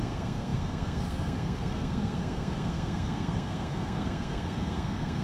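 Pacific Ocean surf breaking offshore, a steady low rumble of waves.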